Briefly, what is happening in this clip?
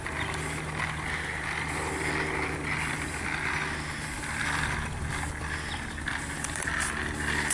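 RipStik caster board's wheels rolling over rough asphalt.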